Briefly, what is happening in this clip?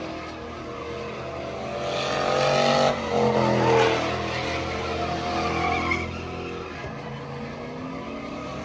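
Pickup truck engine revving hard in repeated surges, rising and falling in pitch, as the truck is driven around an off-road dirt pit with its tyres sliding.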